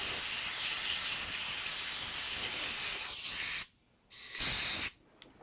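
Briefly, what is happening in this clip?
Compressed-air blow gun blowing out a cleaned rocker arm.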